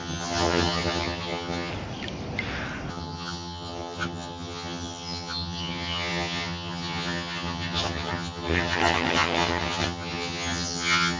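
A hooked carp splashing and thrashing at the surface close to the bank, with the largest splash about nine seconds in.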